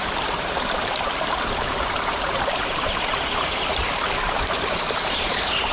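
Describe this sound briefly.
Shallow stream running over stones and gravel, a steady rush of water.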